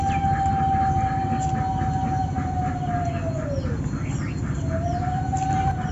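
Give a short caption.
A long, steady siren-like wail holds one pitch.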